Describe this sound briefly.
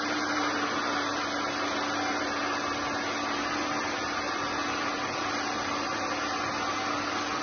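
Handheld hair dryer running steadily while being worked over a woman's hair: a constant rush of air with a steady motor hum.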